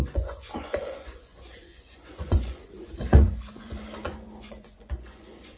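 Soft, irregular thumps and knocks of hands pressing and working shortcrust pastry dough together in a bowl, about six in all, the loudest about three seconds in.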